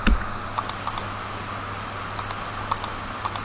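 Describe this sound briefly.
Scattered, faint clicks of a computer mouse and keyboard.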